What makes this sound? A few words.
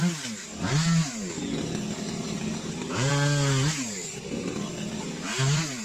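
chainsaw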